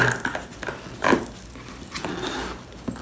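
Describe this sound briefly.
Handling noise as a Royal Albert English Chintz bone china teapot is worked out of its foam box insert: foam and cardboard rubbing and scraping, with scattered knocks and a few light clinks.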